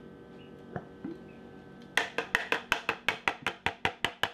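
Rapid sharp taps, about seven a second, starting about two seconds in: a plastic blender cup is knocked upside down against the rim of a stainless steel saucepan to shake out the last of a thick ground sauce.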